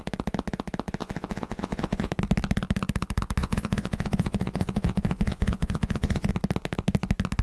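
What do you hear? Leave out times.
Fast fingertip tapping on a pad of post-it notes, close to the microphone.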